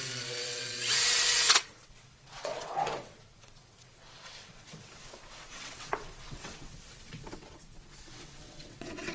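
Power drill spinning a mixing rod in a cup of two-part expanding foam, its motor whine stepping up and down in pitch, then stopping about one and a half seconds in after a short burst of hiss. Irregular rustling and handling noise follows and grows louder toward the end.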